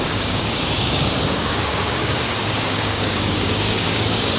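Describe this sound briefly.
Steady rush of water and road noise from a vehicle driving through floodwater on a wet road, with a low engine hum underneath.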